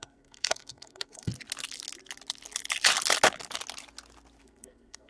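Hockey trading cards and their pack wrapper being handled: cards flicking and rustling against each other with a crinkling of the wrapper, a dense run of clicks for about three seconds, followed by a few light ticks.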